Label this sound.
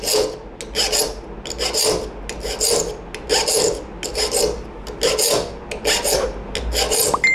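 file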